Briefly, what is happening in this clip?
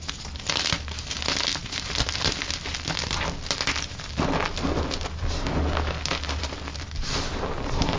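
Dyed gym chalk chunks being crushed and crumbled by hand: irregular dry crunches and sharp snaps as blocks break, with a softer crumbling and powdery rustle between them.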